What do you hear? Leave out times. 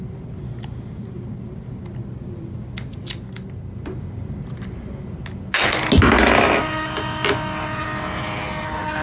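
Mk 46 torpedo gyroscope: a few light clicks of winding and handling.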